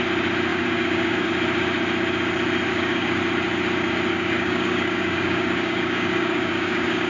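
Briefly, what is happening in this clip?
Diesel train engine idling at a station: a loud, steady hum with a fixed pitch that does not change.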